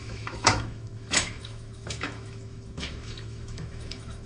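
Small clicks and scrapes of hands handling a wire and a metal bracket in a hot tub's underwater light niche, with two sharper clicks about a half and one seconds in, over a low steady hum.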